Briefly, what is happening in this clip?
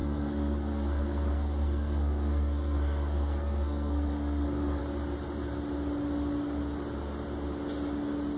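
Thyssen hydraulic elevator travelling upward: a steady drone of the hydraulic drive with a low hum and a constant tone.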